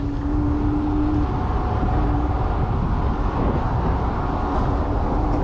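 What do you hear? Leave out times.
Steady wind rumble on the microphone of a camera riding an electric kick scooter through city traffic. Street traffic noise goes on throughout.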